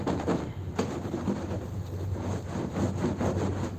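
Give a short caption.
Stiff push-broom bristles scrubbing a soapy, wet rug on a tiled floor: repeated wet rubbing strokes with a few short pauses between them.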